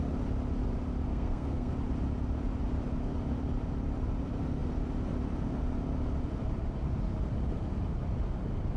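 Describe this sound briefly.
Yamaha MT-03 660's single-cylinder engine running while riding, buried in heavy wind rush on the microphone.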